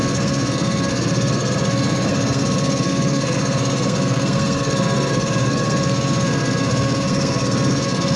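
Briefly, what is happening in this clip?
JFJ Easy Pro disc repair machine running a repair cycle.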